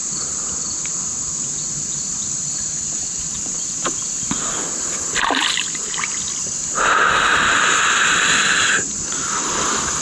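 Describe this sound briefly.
Sounds of paddling and handling a plastic fishing kayak on calm water: a handful of brief paddle splashes and sharp knocks against the hull.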